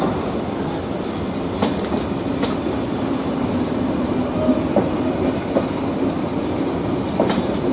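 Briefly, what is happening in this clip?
TER passenger coaches rolling past, wheels clicking over rail joints in an irregular run of clacks.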